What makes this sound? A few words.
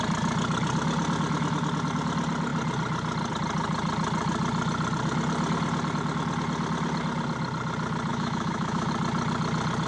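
diesel engine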